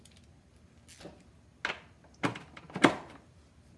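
Icon inch-pound torque wrench being handled and fitted onto a torque tester's square drive: a few separate metal knocks and clatters, the loudest about three seconds in, with a short ring after it.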